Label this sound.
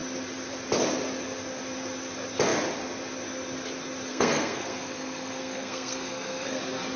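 extruder machine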